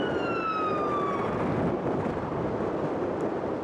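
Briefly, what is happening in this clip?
Police car siren on a Metropolitan Police BMW 530d sounding a slow wail, rising and falling over engine and traffic noise.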